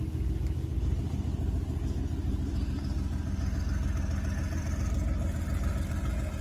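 Mercedes-AMG GT R's twin-turbo V8 running at low revs as the car creeps along, a steady, deep exhaust rumble with no big rev changes.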